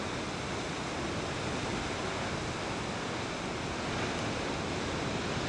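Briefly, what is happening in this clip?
Rough Pacific surf breaking and washing around offshore rocks.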